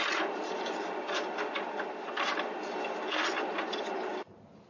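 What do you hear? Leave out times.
Wooden deck boards being slid down into the channels of fence posts and stacked: a steady scraping rub of wood in the channels.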